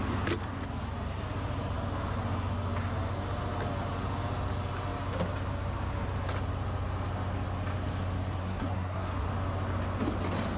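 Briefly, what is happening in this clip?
A vehicle engine idling steadily.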